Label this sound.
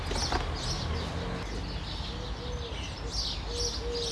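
birds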